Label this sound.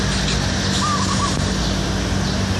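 bird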